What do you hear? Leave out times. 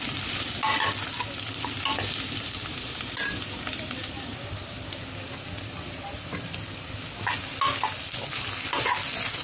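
Pork chunks and chopped onion sizzling in lard in a glazed clay cazuela, with a steady frying hiss. A metal spoon stirring them scrapes and clicks against the pot now and then.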